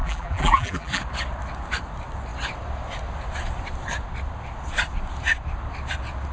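Small dogs playing, a West Highland white terrier and a Bichon frise: a string of short, sharp yips and snorts, about one or two a second, one of them a rising cry about half a second in. A steady low rumble runs underneath.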